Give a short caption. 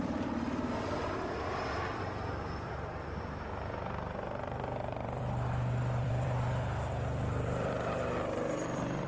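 HAL Light Combat Helicopter in flight: steady rotor throb under a thin high turbine whine from its twin turboshaft engines. The whine drifts up and down in pitch and the sound swells and fades a little as the helicopter manoeuvres.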